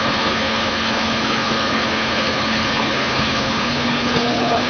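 Vehicle engine idling steadily, its pitch stepping up slightly near the end.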